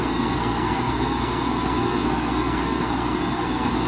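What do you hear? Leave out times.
JCB backhoe loader's diesel engine running steadily under load as it works its digging arm, with a few faint clicks of the bucket and soil handling.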